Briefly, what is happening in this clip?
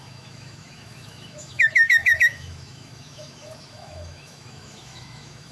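Chestnut-capped babbler (kaso-kaso) singing.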